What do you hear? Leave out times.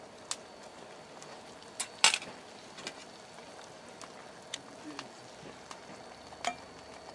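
Chicken sukiyaki simmering faintly in a pot on a camp gas burner, with light clicks of chopsticks and a metal ladle against metal bowls.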